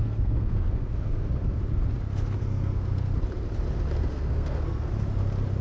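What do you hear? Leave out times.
Steady low rumble of wind buffeting the microphone and wheels rolling over a rough concrete road while moving, with a few faint ticks.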